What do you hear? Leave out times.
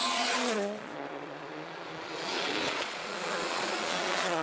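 Rally cars at full throttle on a gravel stage, one after another, their engines revving up and dropping back with each gear change and lift, over the hiss of tyres on loose gravel.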